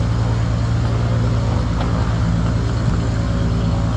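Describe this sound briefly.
A steady low mechanical drone at a constant pitch.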